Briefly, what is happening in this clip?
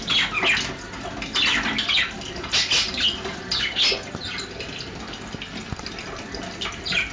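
Kitchen tap running into a stainless steel sink, with repeated splashing and wing flutters as budgerigars bathe under the stream, and budgie chirps among them.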